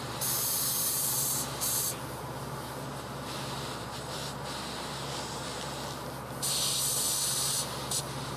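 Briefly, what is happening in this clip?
Compressed air hissing from an air-bearing end mill sharpening fixture in several separate bursts.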